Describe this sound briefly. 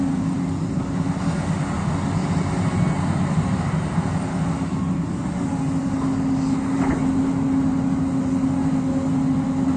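Hyundai crawler excavator's diesel engine running steadily while it digs into the hillside, its note dipping and coming back several times as the load on the hydraulics changes, with a few faint knocks of rock.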